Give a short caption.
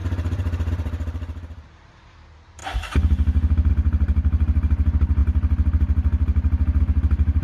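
Yamaha Kodiak 450 ATV's single-cylinder four-stroke engine running through its stock exhaust tip, engine speed rising and falling several times.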